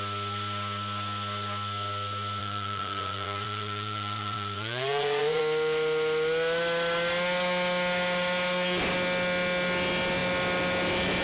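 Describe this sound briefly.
Radio-controlled model airplane's motor and propeller starting up with a steady whine, heard close up from the plane itself.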